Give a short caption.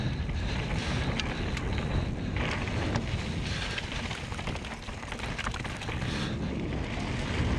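Mountain bike rolling fast down a dirt trail: steady wind rushing over the action camera's microphone, mixed with the rumble of the tyres on the dirt.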